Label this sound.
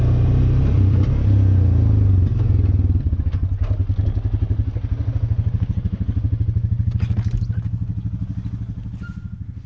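ATV engine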